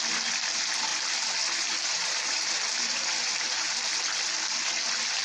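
Laing of taro leaves and dried fish bubbling at a steady boil in coconut milk in a pan, a continuous fine bubbling.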